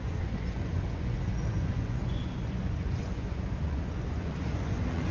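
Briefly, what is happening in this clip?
Steady road traffic noise from a busy multi-lane road: an even, low rumble of many cars with no single vehicle standing out.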